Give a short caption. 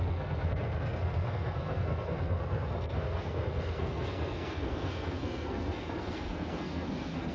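Double-headed steam train passing close by, led by Südbahn class 29 No. 671 with 56.3115, both working hard: a dense, loud rumble of exhaust and running gear.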